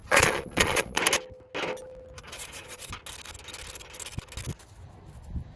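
Aluminum lattice tower sections knocking together as they are fitted at a joint, a metallic ring hanging on for about two seconds after the loudest knocks, then lighter metal rattling and scraping.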